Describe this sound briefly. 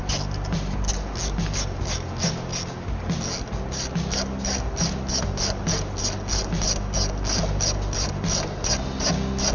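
Ratchet wrench with a 10 mm socket clicking as it is swung back and forth to tighten a hose clamp on a radiator hose.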